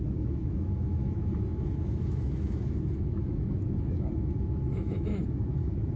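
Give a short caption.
Cabin roar of a Boeing 787-9 Dreamliner, its Rolls-Royce Trent 1000 engines at takeoff thrust as the jet lifts off and climbs: a loud, steady low rumble.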